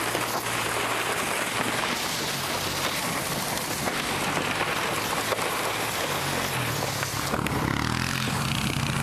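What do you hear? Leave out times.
Truck bed liner skidding over snow as it is towed: a steady, loud rushing hiss. The towing ATV's engine runs low underneath.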